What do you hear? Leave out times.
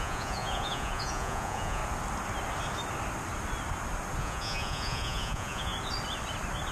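Wind buffeting the microphone in a low, steady rumble, with small birds chirping now and then in the background.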